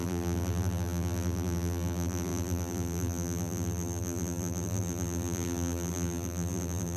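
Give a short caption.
Cabin drone of a DHC-8 Q400's Pratt & Whitney PW150A turboprops and six-bladed propellers.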